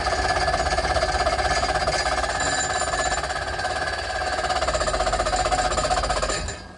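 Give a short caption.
Power saw cutting through a steel exhaust pipe, running continuously to remove a section of pipe.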